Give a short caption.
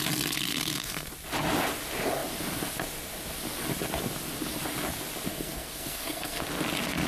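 A soaked sponge squeezed in a tub of foamy soapy water.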